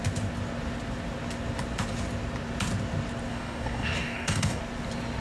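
Computer keyboard keystrokes: a few scattered, separate key taps while code is being edited, over a faint steady low hum.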